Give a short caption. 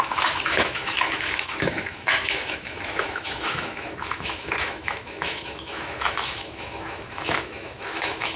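Small dog eating dry food from a porcelain plate.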